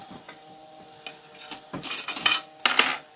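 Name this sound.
grill basket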